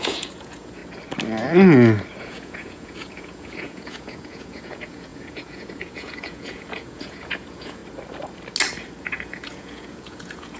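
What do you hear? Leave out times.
A person biting and chewing a taco close to the microphone: scattered small crunches and wet mouth clicks.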